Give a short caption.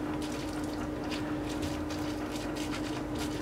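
Rubber-gloved hands pressing and rubbing plastic bubble wrap onto the surface of freshly poured soap, giving many small, irregular crackles and rustles. A steady low hum runs underneath.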